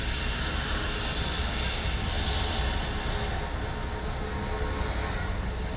Construction site noise, Zoom H4n+ + Soundman OKM II
New Taipei City, Taiwan, 28 June, 15:39